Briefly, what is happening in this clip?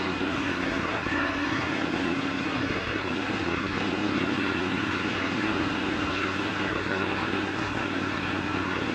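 Triumph Scrambler 1200 XC's 1200 cc parallel-twin engine running under way in city traffic, its note rising and falling as the rider opens and closes the throttle.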